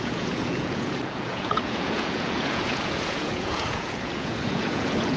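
Steady rushing of river water flowing over a concrete step and shallow shoals.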